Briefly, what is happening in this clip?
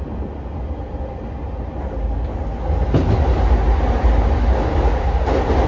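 Running noise inside a JR East E231-0 series electric commuter train car: a steady rumble of wheels on rail.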